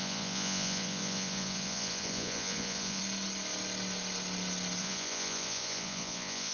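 Car engine held at high, steady revs while its tyres spin in a burnout. About six and a half seconds in it gets louder, with a harsh hissing rush joining in.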